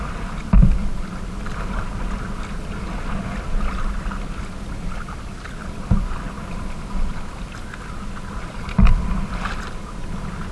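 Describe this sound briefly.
Choppy water lapping and splashing against the plastic hull of a Pungo 140 kayak, picked up through the bow deck, with about seven sharp thumps at irregular intervals as waves slap the bow.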